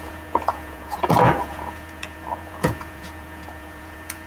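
Plastic packaging being worked open by hand: a few scattered clicks and rustles, with one louder dull knock about one and a half seconds in.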